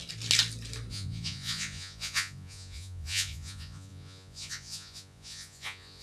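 Match heads being scraped and crushed off safety matches held in their box with a small metal tool: a run of short, irregular dry crunching and scraping strokes.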